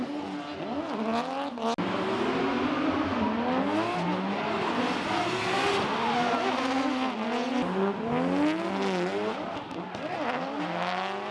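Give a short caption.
Drift car engine revving hard and lifting off again and again.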